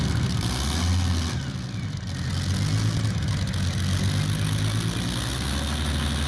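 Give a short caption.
Rolls-Royce Griffon V12 aero engine of a pulling tractor running at idle.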